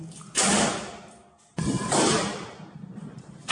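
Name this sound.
gunshot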